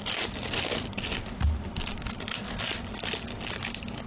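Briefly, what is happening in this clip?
Trading-card pack wrappers being torn open and crinkled by hand, in quick irregular crisp bursts.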